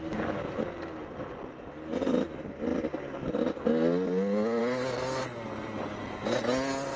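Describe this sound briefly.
Suzuki RM85L's 85cc two-stroke single-cylinder engine revving up and down again and again while the motocross bike is ridden, its pitch climbing through each gear and dropping back.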